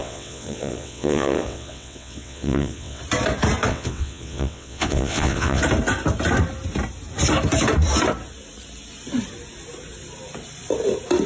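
Stainless steel pots and glass lids clanking and knocking against each other as they are rummaged through in a kitchen cabinet: several bursts of clatter in the middle of the stretch.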